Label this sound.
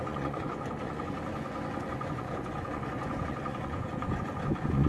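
boat engine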